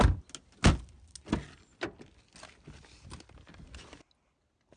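A car door being opened and shut, with two heavy thumps in the first second, then smaller knocks, clicks and rustling as someone settles into the driver's seat, all stopping about four seconds in.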